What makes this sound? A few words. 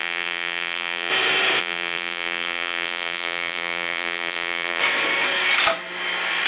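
juicer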